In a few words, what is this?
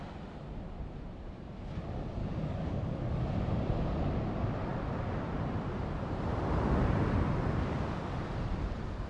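ocean waves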